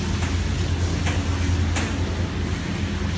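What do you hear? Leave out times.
Water spraying steadily from a hand-held hose sprayer onto a wet husky's coat, over a steady low machine hum.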